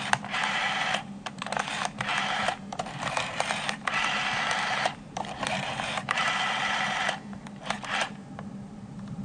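Rotary dial of a Western Electric Trimline phone being dialed through a string of digits. Each digit is a pull of the dial and then its smooth, whirring spin back to rest. The whirring stops about seven and a half seconds in.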